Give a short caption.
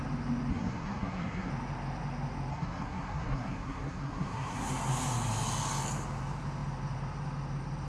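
Car engine idling at a standstill, heard from inside the cabin as a steady low hum, while vehicles pass in front in several swells.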